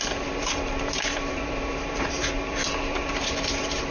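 Paper leaflet and cardboard packaging of a soft-pastel box being handled: a few short crisp rustles and taps, mostly in the first second and a half, with a faint steady hum underneath.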